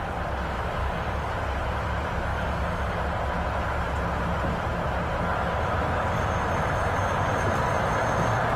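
Loaded railroad flatcar rolling slowly past: steady rumble of steel wheels on the rails. A faint thin high whine comes in about six and a half seconds in, and a few sharp clicks sound near the end.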